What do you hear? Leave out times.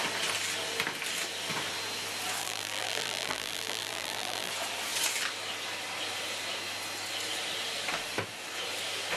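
Numatic Henry Turbo (HVT160) vacuum cleaner running and sucking up biscuit pieces, which click and rattle as they go up the wand and hose.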